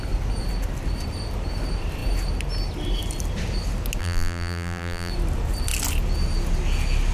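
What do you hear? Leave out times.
Scattered clicks and rustles of a nylon cast net being gathered and handled, its weighted edge knocking.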